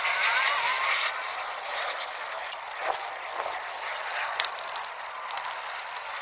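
Scattered light metallic clicks and rattles of a ratchet, socket and extension bar working the starter mounting bolts of a Chevy Cobalt's engine, over a steady hiss. The clicks begin about two and a half seconds in and come more often near the end.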